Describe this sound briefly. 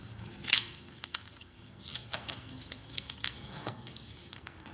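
Sheet of paper being folded and creased by hand: irregular rustling and crinkling.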